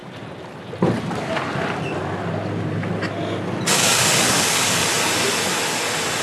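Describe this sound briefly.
Small car ferry's deck sounds.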